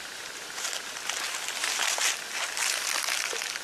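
Dry leaf litter crackling and rustling faintly as a bobcat carcass is shifted by hand on the ground, with one sharp click just after two seconds in.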